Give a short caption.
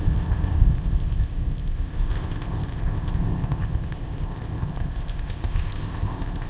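Wind rumbling over the microphone while riding down a groomed snow slope, with the hiss and scrape of sliding on the snow.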